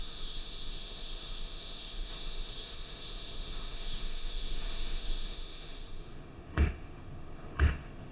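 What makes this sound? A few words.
knocking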